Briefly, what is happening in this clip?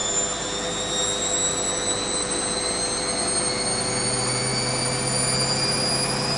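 Bush WMNSN612W washing machine on its spin cycle.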